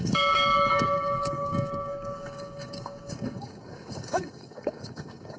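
A bell struck once, a clear metallic ring that starts suddenly and fades away over about three seconds.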